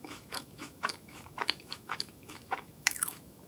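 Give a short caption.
Close-up eating sounds of crunchy Loacker chocolate wafers being bitten and chewed: a dense run of crisp crunches.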